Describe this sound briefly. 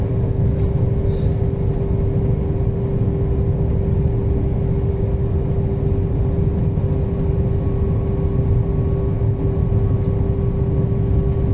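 Passenger train running steadily along the line, heard from on board: a continuous low rumble with a constant hum held at one pitch.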